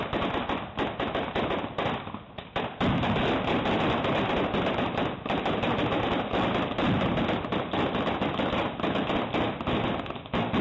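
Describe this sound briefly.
A long, dense barrage of ground-level firecrackers going off in rapid, almost unbroken bangs and crackles.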